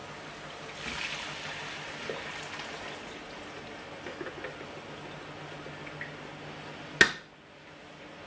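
Thick blended tomato and pepper puree pouring and trickling from a blender jug into a pot of sauce. A sharp knock near the end.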